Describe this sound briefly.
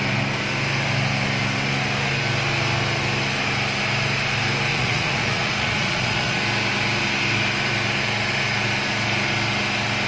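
Motorboat engine running steadily at speed, with the rush of wind and water over the hull.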